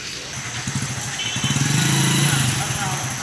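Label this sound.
engine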